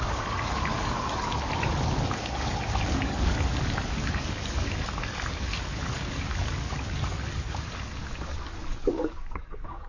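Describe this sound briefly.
Steady rain patter, an even hiss dotted with small drop ticks.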